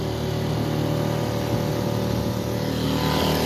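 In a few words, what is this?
boat motor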